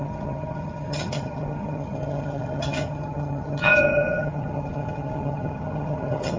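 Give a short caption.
Tram running along its track, heard from on board: a steady rumble of wheels on rail with a thin electric whine that rises and falls in pitch as it changes speed, and a few light clicks.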